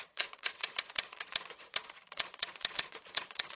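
Typewriter keys striking in a quick, slightly uneven run of sharp clacks, about six a second.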